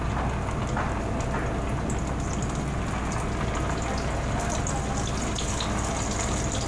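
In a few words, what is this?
frying food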